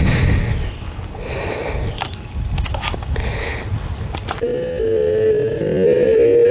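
Wind buffeting and handling noise on a handheld camera microphone, with a few sharp clicks. About four and a half seconds in it gives way abruptly to a steady humming tone that wavers slightly in pitch.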